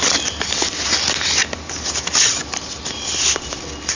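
Clear plastic coin sleeve crinkling irregularly in the fingers as the coin inside is handled and turned over. It is loudest right at the start and again about halfway through.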